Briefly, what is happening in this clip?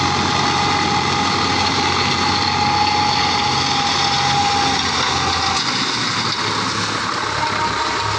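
Tractor diesel engine running steadily under load while a PTO-driven rotary mulcher shreds dry sugarcane trash, a dense chopping noise over a pulsing engine note.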